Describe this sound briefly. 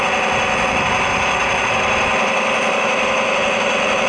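Radio-controlled model's motor and drive running with a steady mechanical whine, growing gradually louder.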